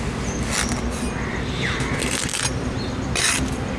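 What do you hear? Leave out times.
Metal spatula scraping and scooping sand over a glass lid in a wide metal pan: irregular scrapes and clinks of metal on metal and glass, some sharper than others.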